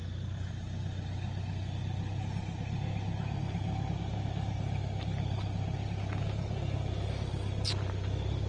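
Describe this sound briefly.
A car's engine approaching.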